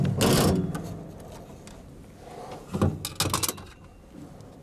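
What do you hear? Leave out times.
Machine screws and nuts being started by hand on a sheet-metal cabinet panel: scattered small metallic clicks and rattles.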